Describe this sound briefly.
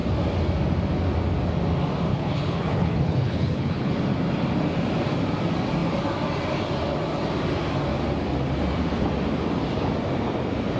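Steady jet engine noise from an airliner on the apron, with no distinct events.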